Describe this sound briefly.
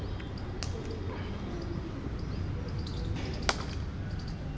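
Outdoor field ambience: a steady low rumble of wind on the phone's microphone, with faint bird chirps and a few sharp knocks.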